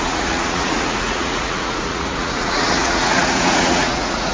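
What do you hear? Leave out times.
Ocean surf.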